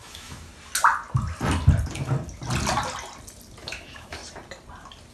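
Bathwater sloshing and splashing as a child moves his body in a filled bathtub, with a cluster of splashes between about a half and three seconds in, then quieter lapping.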